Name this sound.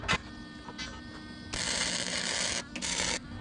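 welder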